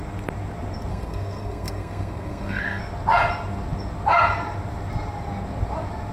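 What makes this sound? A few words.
animal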